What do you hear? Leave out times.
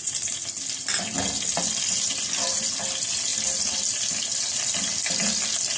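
Whole spices (cinnamon stick, cumin seeds, cloves and black peppercorns) sizzling in hot cooking oil in an aluminium pot, a steady high hiss.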